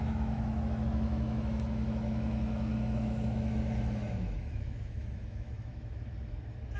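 Diesel engine of a telehandler working close by, running steadily, heard from inside a parked van. A steady hum over the engine cuts off about four and a half seconds in, leaving the low engine rumble, and a short beep sounds near the end.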